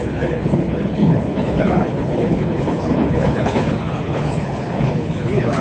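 Steady rumble of a moving train heard from inside the carriage, the wheels running over the rails with some clickety-clack.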